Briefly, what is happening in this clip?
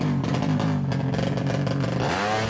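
Drag bike's 200cc horizontal-cylinder ('sleep') racing engine revving hard.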